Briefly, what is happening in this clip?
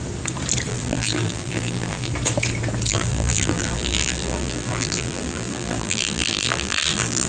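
Close-miked eating of a seafood boil: shrimp and crab in thick sauce being bitten and chewed. Scattered short sharp crackles and clicks come from the shells being bitten, with some quick clusters of them.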